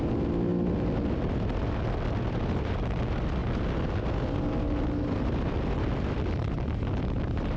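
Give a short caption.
Ducati Monster S4RS L-twin engine under way.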